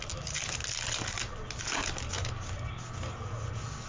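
Foil wrapper of a trading card pack being torn open and crinkled, the loudest rip about two seconds in, then quieter rustling as the cards are handled.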